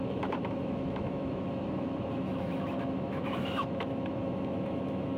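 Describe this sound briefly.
A steady mechanical hum holding a constant pitch, with a few faint clicks and knocks over it.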